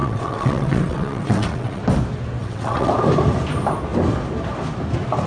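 Bowling alley din: a steady rumble of balls rolling down the lanes and through the ball return, with several sharp clatters of pins and balls knocking.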